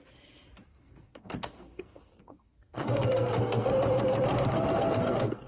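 Sewing machine running a straight stitch along a shirt hem: a steady whirring hum with rapid needle strokes. It starts about halfway through and stops abruptly near the end, after a few faint clicks of handling.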